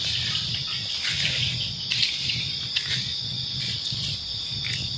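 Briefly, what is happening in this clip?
Night insects, crickets, keep up a steady high-pitched trill, with faint rustles and low handling noise as the camera moves through the plants.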